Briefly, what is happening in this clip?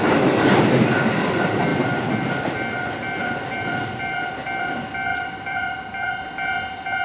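Japanese level-crossing alarm bell ringing in a steady, evenly repeated ding.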